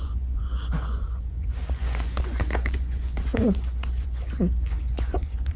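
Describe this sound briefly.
A cat making short vocal sounds that each fall in pitch.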